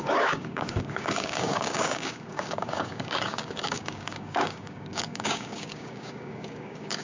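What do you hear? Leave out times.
A foil trading-card pack wrapper being crinkled and torn open by hand, in irregular crackling rustles that come in several bursts. The cardboard box it came out of is also being handled.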